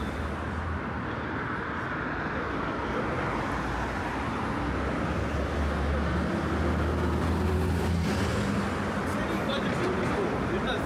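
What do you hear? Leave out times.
Steady road traffic on a busy multi-lane city street, cars passing continuously.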